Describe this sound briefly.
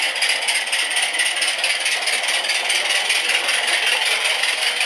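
Mamod gas-fired live-steam saddle tank locomotive running with a train of wagons: a rapid, steady steam exhaust hiss and chuff, with the wheels and wagons rattling on the track.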